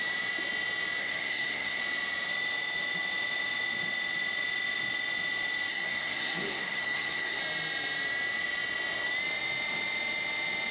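Twin electric hydraulic pumps of a LESU 9150 RC excavator running with a steady high whine. The pitch shifts slightly a few times, about two and a half, five and a half and nine and a half seconds in, as the boom and bucket are worked.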